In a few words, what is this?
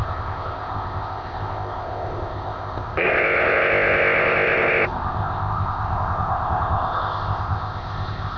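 radio static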